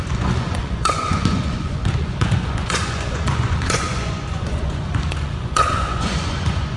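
Pickleball paddle striking a plastic pickleball on a Pickleboing trainer: five sharp pops, each with a short ringing ping, one to two seconds apart, over a steady low hum.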